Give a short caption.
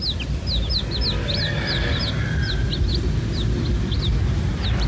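Baby chicks peeping.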